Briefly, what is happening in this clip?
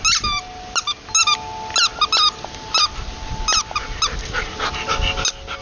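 Borzoi at play, with a run of short high squeaks coming in irregular clusters, about fifteen in all.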